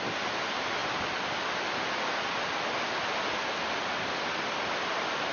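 Steady, loud rush of a waterfall pouring into its pool, with churning water close to a camera held at the water's surface.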